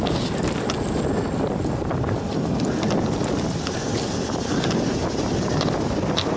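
Wind buffeting the microphone of a camera carried on a moving road bicycle, a steady rumbling rush, with a few light clicks and knocks as the camera is handled.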